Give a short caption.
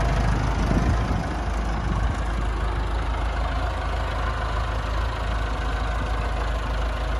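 Diesel engine of a 1999 Massey Ferguson 261 tractor running steadily as the tractor drives.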